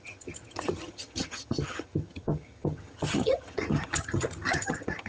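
Excited dog panting in quick, irregular breaths.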